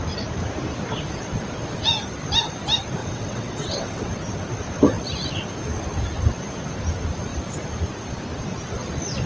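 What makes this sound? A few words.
bird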